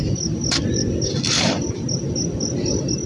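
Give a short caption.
A shovel scrapes in soil a few times.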